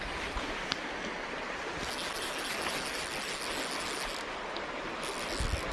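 Shallow stream running over a rocky bed, a steady rush of water, with a few low thumps near the end.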